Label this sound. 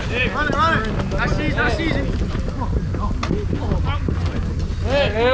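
baseball bat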